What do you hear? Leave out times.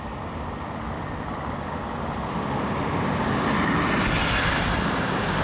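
A road vehicle passes close by.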